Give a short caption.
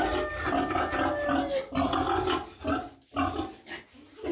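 Pietrain pigs grunting repeatedly in short low bursts.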